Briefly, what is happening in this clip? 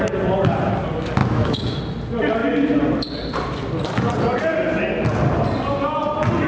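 Game sound on a basketball court: players' voices calling out over a basketball bouncing on the gym floor, in a large, reverberant gym.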